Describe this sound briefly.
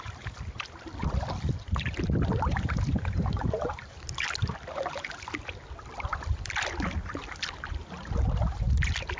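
Kayak paddling on calm water: paddle blades dipping and pulling, with drips and small splashes at an uneven pace and occasional low rumbles.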